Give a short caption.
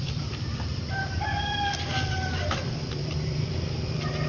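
Loose wooden boards knocking and clattering as they are handled and set down.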